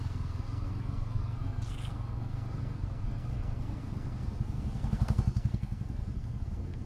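Motorcycle engine running steadily while riding, heard from on the bike: a low, fast-pulsing drone that throbs louder for a moment a little past halfway.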